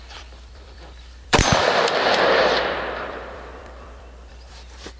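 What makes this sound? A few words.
rifle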